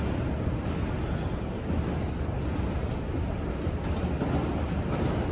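R142 subway car running at speed on the express track, a steady low rumble of wheels on rail heard from inside the car.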